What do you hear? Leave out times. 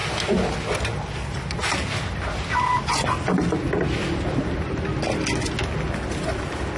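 Scattered short animal calls and small clicks over a steady low hum.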